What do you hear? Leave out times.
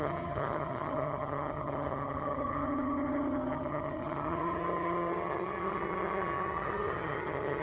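Dwarf car's motorcycle engine at racing speed, heard from on board.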